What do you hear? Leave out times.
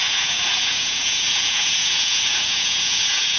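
A loud, steady hissing noise.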